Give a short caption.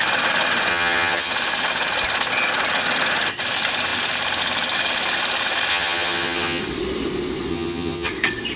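Twin-cylinder model marine steam engine and its steam-powered boiler feed pump running steadily with 50 psi of steam pressure, with a steady hiss.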